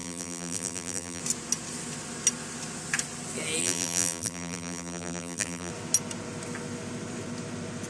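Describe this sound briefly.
Scattered light metallic clinks and taps of hand tools and bolts as a replacement alternator is fitted to an Isuzu 4HF1 engine.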